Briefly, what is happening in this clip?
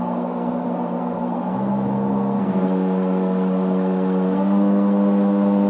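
Servo motor spinning a wooden test paddle in a plywood blower housing, a steady whir with a rush of air. Its hum jumps up in pitch in a few distinct steps as the motor is commanded up through its RPM settings in 200 RPM increments.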